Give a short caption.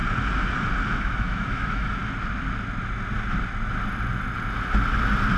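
Honda Africa Twin XRV750's V-twin engine running steadily under load as the motorcycle climbs, mixed with wind rush over the bike-mounted camera.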